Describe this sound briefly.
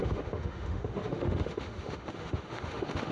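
Homemade 15 kW electric bike's motor, run by a Hobbywing Platinum 200A speed controller, whining under hard acceleration.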